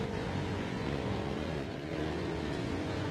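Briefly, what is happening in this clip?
Motorcycle engines running in street traffic. A wide rushing noise comes first.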